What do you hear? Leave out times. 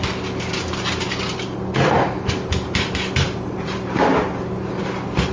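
Hands patting raw baby back ribs dry with paper towels: repeated soft pats and paper rustling.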